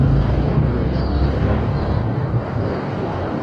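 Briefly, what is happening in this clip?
Steady outdoor background noise, an even rushing hiss.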